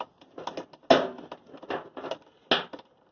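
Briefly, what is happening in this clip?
Metal clicks and knocks of a spark-plug socket and new spark plug being handled and threaded in by hand on a small mower engine. A string of irregular clicks.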